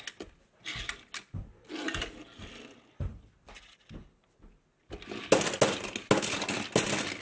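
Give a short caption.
Die-cast metal toy cars clattering against one another and the plastic bin as a hand rummages through them: dense runs of rattling clicks and knocks, with single clicks between.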